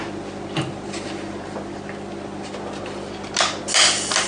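A hand-held butane torch clicks a couple of times near the end, then lights with a steady hiss, just before the end, to be played over the wet acrylic pour to bring up cells from the dimethicone.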